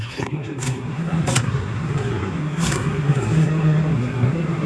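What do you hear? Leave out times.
A tractor's diesel engine running steadily with a low drone that grows slightly louder, with a few faint clicks over it.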